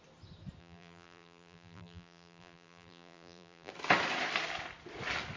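Red granular bonsai substrate poured from a cardboard box onto the wooden boards of a shallow tray: a loud rushing rattle starts suddenly about three and a half seconds in and comes in surges. A bird chirps throughout in short, high, falling notes about twice a second.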